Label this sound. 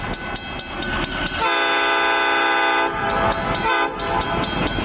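diesel locomotive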